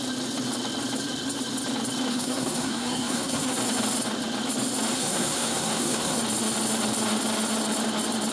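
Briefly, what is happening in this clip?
Metal lathe running steadily with its gear whine while the cutting tool trims the edge of a large spinning metal disc.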